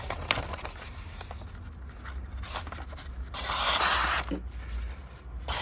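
A folding knife's stonewashed Böhler K110 steel blade slicing through a sheet of paper: some paper rustling, then two smooth cuts of about a second each, the first about three seconds in and the second just before the end. The cuts run clean with no snagging, the sign of a very sharp edge.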